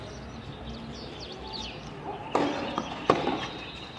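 Tennis rally on a clay court: three sharp pops of the ball off racket and court, a little under a second apart in the second half, the middle one the loudest. Birds chirp in the background before them.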